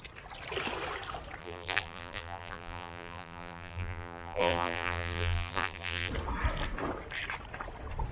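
Water washing and sloshing along the shore under a fluctuating low wind rumble on the microphone, with scattered clicks and knocks. A louder rushing stretch about four and a half seconds in.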